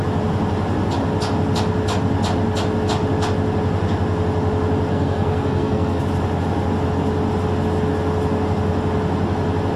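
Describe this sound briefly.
Steady low drone of a ship's machinery with a constant hum, unchanging throughout.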